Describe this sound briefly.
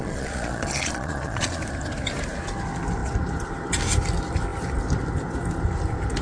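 Several cats chewing and smacking as they eat food off the ground, making many small wet clicks.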